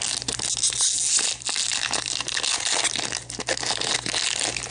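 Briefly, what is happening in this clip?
Foil wrapper of a Pokémon card booster pack crinkling and crackling as it is torn open and pulled apart by hand.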